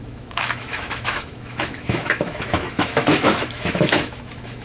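Plastic nail packaging handled and opened: rustling and crinkling with a quick run of clicks and taps, busiest in the middle of the stretch, under a faint steady low hum.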